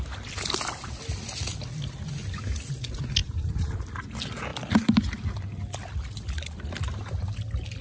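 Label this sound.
water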